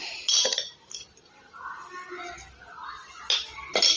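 A metal spoon clinking against the blender jar and dishes while powdered sugar is spooned in: one sharp clink about half a second in and two more near the end, with faint soft sounds between.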